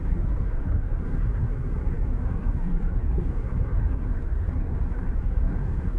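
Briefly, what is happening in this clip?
Car driving at a steady speed with a window open: a steady low rumble of wind buffeting and road noise.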